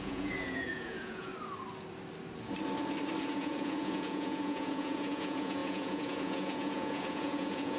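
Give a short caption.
CyberTec UltraTurn UT250 CNC lathe machining under flood coolant.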